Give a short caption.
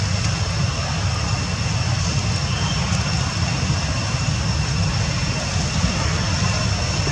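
Steady outdoor background: a constant low rumble under a thin, high insect drone, with a few sharp clicks.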